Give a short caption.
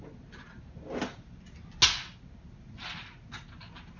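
Toys being handled: toy trucks and blocks knocking and clattering in a string of separate knocks.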